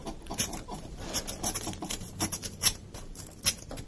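Small piece of sandpaper rubbed in short, irregular strokes over laser-cut wood, cleaning off laser burn marks, with two sharp clicks in the second half.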